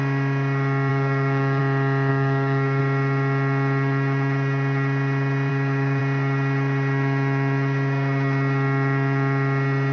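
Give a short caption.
Steady whine of an FPV wing's electric motor and propeller heard in flight.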